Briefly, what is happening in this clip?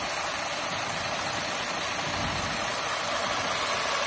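Rear-mounted diesel engine of a VDL Futura 129-370 coach idling steadily, with a steady whine over the running.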